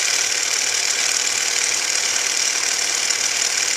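Sewing machine running fast and steadily during free machine embroidery, the needle going rapidly up and down as the fabric is moved by hand to stitch shading.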